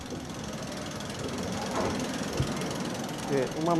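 Steady city background noise with a faint rattle in it, as of distant traffic heard from high above the streets; a man starts speaking near the end.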